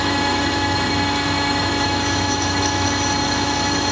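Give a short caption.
CNC tool-room lathe turning a small 6061 aluminum part dry.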